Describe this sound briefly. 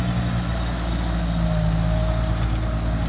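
Bobcat 763 skid steer's diesel engine running steadily.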